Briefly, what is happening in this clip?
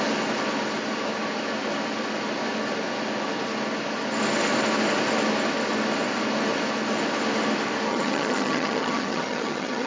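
Boxford metal lathe running steadily with a humming drive while a carbide-insert tool turns down the outside diameter of a bush. The cut swells louder and hissier in several stretches.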